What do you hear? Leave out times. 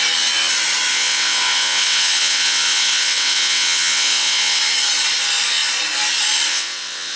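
Milwaukee angle grinder grinding steel, a loud continuous grinding with two brief easings.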